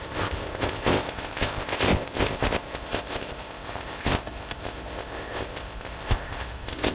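Irregular light taps and clicks, a few a second, of fingertips tapping and drawing on a phone's touchscreen, over a low steady hum.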